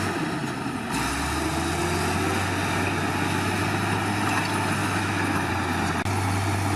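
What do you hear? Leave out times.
Heavy diesel engine running steadily with a low hum. Its pitch drops briefly and comes back up several times.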